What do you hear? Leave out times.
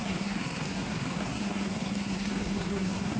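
Small petrol engine on a boat running steadily.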